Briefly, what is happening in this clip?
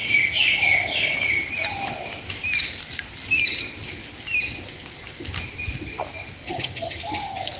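Birds chirping and calling over a steady high insect drone, with small water splashes and drips as hands work a net in shallow river water.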